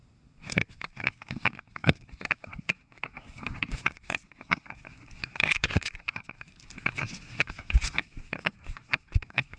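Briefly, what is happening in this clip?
Rapid, irregular clicking and rattling from a GoPro mounted on a dog's collar, jostled as the dog moves through snow.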